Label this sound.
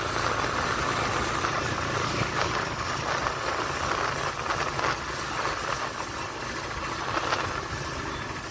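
motorbike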